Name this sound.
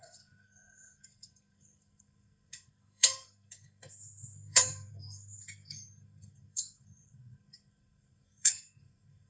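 exhaust spring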